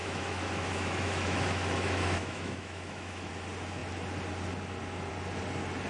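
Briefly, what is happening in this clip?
Komatsu tracked excavator's diesel engine running steadily with a deep hum while it digs.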